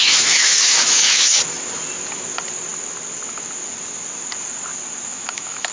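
Dual-action (DA) sander with 80-grit paper sanding down high spots on a plastic car bumper: a rasping hiss that surges and eases with each pass, then stops suddenly about a second in. A steady high whine and a few faint clicks follow.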